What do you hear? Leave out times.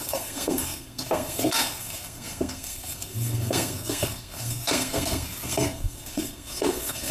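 Hands kneading a ball of wheat-flour dough in a stainless steel bowl: faint, irregular soft thumps and squishes as the dough is pressed and turned.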